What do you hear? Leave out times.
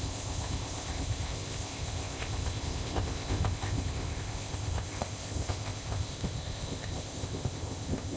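Narrow-gauge steam train running.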